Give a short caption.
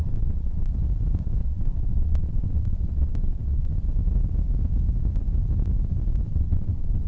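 Wind buffeting an outdoor nest-cam microphone: a steady low rumble with faint, scattered ticks.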